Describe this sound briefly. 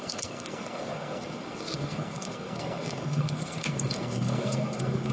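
Whittling knife taking small cuts in a wooden carving: quiet, irregular clicks and scrapes as the blade slices off shavings.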